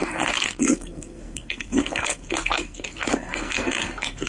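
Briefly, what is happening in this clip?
Close-miked eating of roast chicken: biting, chewing and wet smacking with many irregular crunchy clicks.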